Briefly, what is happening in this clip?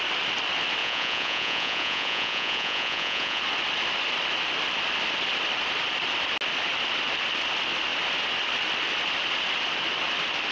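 Steady rushing of river water, an even hiss with no splashes.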